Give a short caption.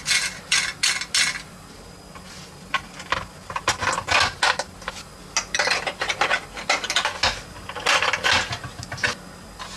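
Hard plastic toy-kit parts being handled and snapped together by hand.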